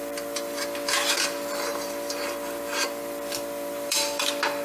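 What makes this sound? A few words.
potato masher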